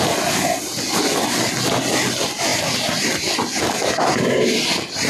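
Handheld duster rubbing marker off a whiteboard in a run of irregular wiping strokes.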